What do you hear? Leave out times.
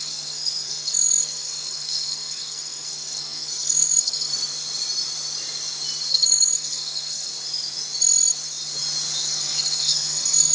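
Night insect chorus: a steady, high-pitched trilling.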